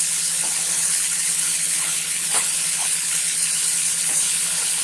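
Chopped tomatoes and onions sizzling in oil in a non-stick pan as a metal spoon stirs them, with a few light scrapes and taps of the spoon on the pan. The tomatoes are being sautéed until they soften into a mush.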